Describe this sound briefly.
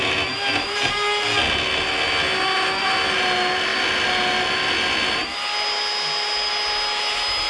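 Ryobi cordless trim router running steadily, its round-over bit cutting a radius along the edge of an aluminium hydrofoil fuselage. The whine shifts in pitch several times as the cut loads and eases along the pass.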